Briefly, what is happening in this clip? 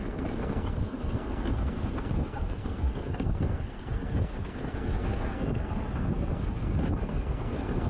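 Wind buffeting a camera microphone during a mountain-bike descent, a dense, steady rush with frequent short knocks and rattles from the bike and tyres on the rough trail.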